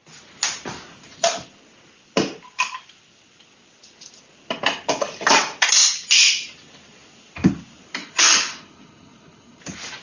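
Handling noises of a green-beam laser level and its plastic hard case: a string of irregular clicks, knocks and short scrapes. There is a soft thump near the end, followed by the loudest scrape, as the level is set down on a stone windowsill.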